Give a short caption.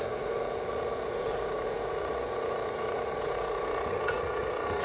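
Kuis K-500n electric burr coffee grinder.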